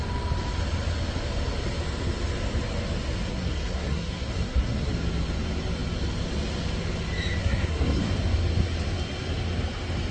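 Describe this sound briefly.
Heavy steel sliding gate rolling along its ground track, driven by a BFT Deimos AC gear motor.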